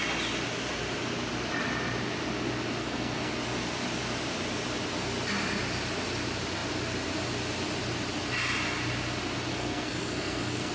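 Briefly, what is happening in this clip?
FL-03 finger jointing line running: a steady mechanical drone with a constant low hum, broken by a few sharp knocks.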